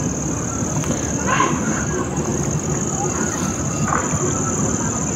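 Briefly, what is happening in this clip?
Insects trilling steadily in one high, unbroken tone, over a low background hum.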